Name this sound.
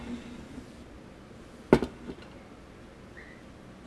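knock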